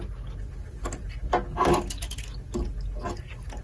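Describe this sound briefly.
Water splashing and light knocks as a clock movement is set in an ultrasonic cleaner's tank of fresh water.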